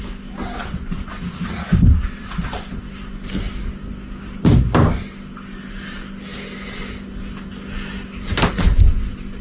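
Bare feet thudding on a wooden floor: a few scattered low thumps, the loudest a quick double thump about five seconds in, over a faint steady hum.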